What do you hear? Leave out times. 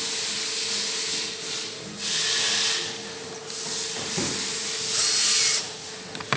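Cordless drill-driver running in four short bursts, driving a screw into the plastic end cap of a metal tube.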